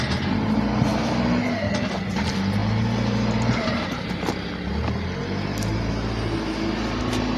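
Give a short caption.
Diesel engine of a backhoe loader working, its pitch rising and falling again and again as the hydraulics are loaded.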